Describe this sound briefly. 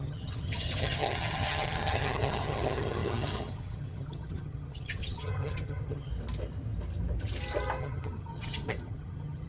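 Wet mouth sounds of a toothbrush working a mouthful of toothpaste foam on the tongue: scattered short wet clicks and squelches over a low steady hum.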